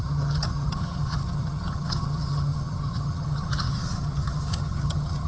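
Newspaper being folded and creased by hand against a tabletop: scattered soft crinkles and light taps, with a brief patch of crinkling about three and a half seconds in. A steady low hum runs underneath.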